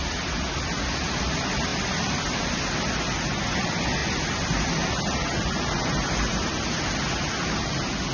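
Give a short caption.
A windstorm.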